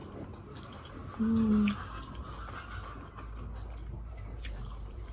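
Steady low background rumble that swells through the middle, under faint scattered clicks, with one short loud pitched sound about one and a half seconds in.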